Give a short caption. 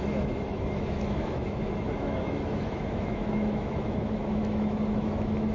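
A truck at highway speed, heard from the cab: a steady, loud drone of the diesel engine with road and wind noise, and a low hum holding one pitch.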